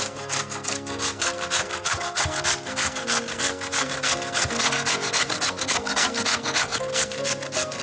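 A peeled raw potato being grated on a stainless steel box grater: rhythmic rasping strokes at about three a second.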